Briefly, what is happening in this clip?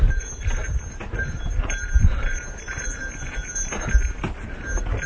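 Footsteps on a dirt and rocky trail at a steady walking pace, with a light jingling of a small bell.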